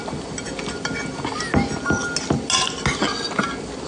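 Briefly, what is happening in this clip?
A metal fork clinking against a ceramic bowl a handful of times as noodles are lifted and eaten.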